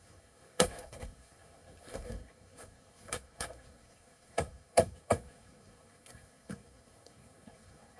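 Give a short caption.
Sharp blows of a hand tool on bamboo. Scattered, lighter strikes come first.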